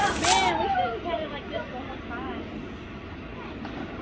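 A splash of water into an inflatable water slide's pool at the start, with children's voices calling out briefly over a steady rushing noise from the slide's blower fan and the spraying hose.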